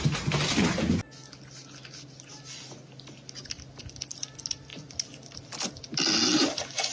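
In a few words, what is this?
dog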